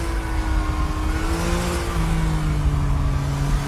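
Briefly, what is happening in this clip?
2021 Yamaha MT-09's three-cylinder engine under way, its pitch rising, falling and stepping with throttle and gear changes.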